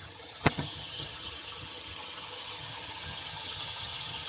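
Onion bhaji (gram-flour-battered onion fritters) frying in hot oil in a kadhai: a steady sizzle. A single sharp click comes about half a second in, and the sizzle grows slightly louder after it.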